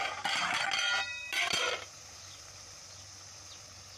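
Aluminium pot lid lifted off a cooking pan, clattering and ringing against the rim with several metal knocks over the first two seconds.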